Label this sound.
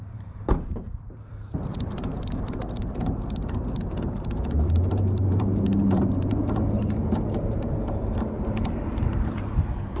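ratchet strap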